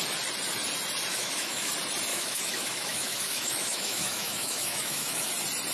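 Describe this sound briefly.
Crushed-stone railway ballast pouring steadily out of a hopper wagon's chute onto the track bed, a continuous rushing rattle of stones.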